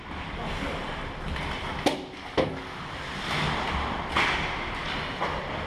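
Ice hockey play on a rink: two sharp clacks about half a second apart, then several skate blades scraping the ice in short hissing strokes.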